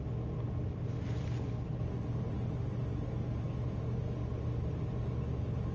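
Steady low hum of background room noise, with a brief soft hiss about half a second in.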